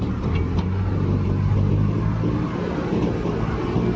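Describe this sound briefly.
JCB backhoe loader's diesel engine running steadily under load while the front bucket works the soil.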